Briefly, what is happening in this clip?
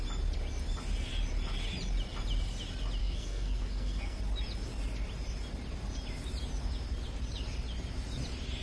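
Outdoor background with a steady low rumble and scattered short, high bird chirps.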